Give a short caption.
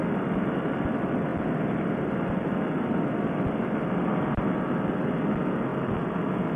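A paramotor trike's two-stroke engine and propeller run steadily, with wind rush.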